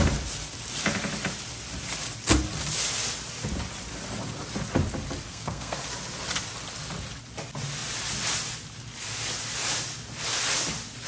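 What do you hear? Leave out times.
Plastic wrapping crinkling and rustling against a cardboard box as a boxed microwave oven is slid out of its packaging by hand.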